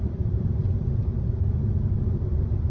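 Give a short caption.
Low, steady rumble of a car driving, heard from inside the cabin: road and engine noise.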